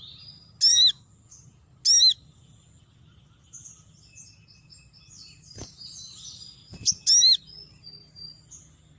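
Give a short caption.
Female olive-backed sunbird (Cinnyris jugularis) calling to draw a male.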